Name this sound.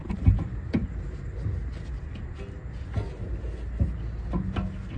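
brake caliper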